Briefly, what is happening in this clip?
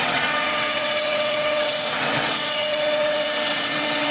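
Spindles of a STYLECNC STM1325-3T three-spindle CNC router running and routing a wooden door panel: a steady whine over the rasp of the cut.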